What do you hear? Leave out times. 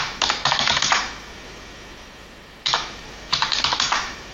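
Typing on a computer keyboard: quick runs of key clicks.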